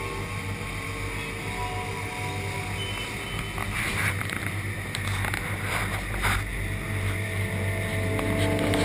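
Outboard-powered boat running at speed on open sea: a steady Mercury outboard drone under wind and the rush of the wake. Several sharp splashes of spray hitting the hull and camera come between about 3.5 and 6.5 seconds in.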